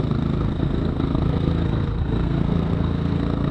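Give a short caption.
Royal Enfield Classic 500's single-cylinder engine running at a steady cruise, heard from the rider's position on the moving motorcycle.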